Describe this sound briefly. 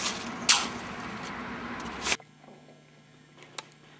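Wet mortar being scraped and worked with a hand tool: a string of short, sharp scrapes and squelches, about eight of them, irregularly spaced, over a steady low hum.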